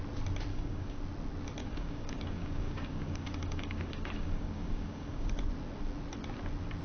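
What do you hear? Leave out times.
Typing on a computer keyboard: irregular keystrokes, some in quick runs, over a steady low hum.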